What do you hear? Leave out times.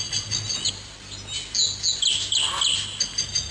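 Looped recording of songbirds chirping and trilling.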